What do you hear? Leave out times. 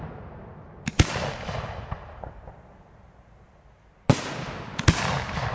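Aerial firework shells bursting.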